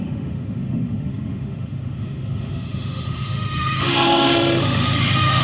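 Union Pacific diesel freight locomotive approaching with a low rumble. About four seconds in, its multi-chime air horn sounds, a chord of several steady notes, louder than the rumble and still sounding at the end.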